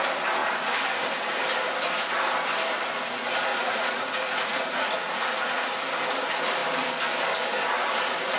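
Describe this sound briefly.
A rotating hexagonal stainless-steel drum of a potato chip seasoning machine, with fried chips tumbling inside it. It makes a steady, dense clatter of many small ticks.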